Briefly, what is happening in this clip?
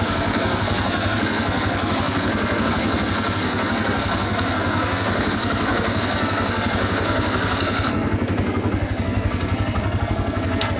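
ATV engine running steadily under way, a constant drone throughout.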